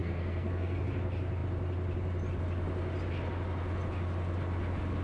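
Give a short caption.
Case IH 7220 tractor's six-cylinder diesel engine running steadily under load while driving a Kuhn Knight slinger manure spreader that is throwing manure.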